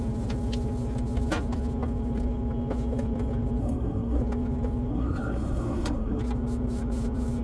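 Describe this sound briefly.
Steady low hum throughout.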